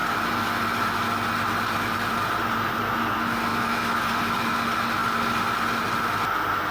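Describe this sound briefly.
A metal lathe running steadily, its tool turning a brass piston blank and taking off curly swarf, with a steady motor hum.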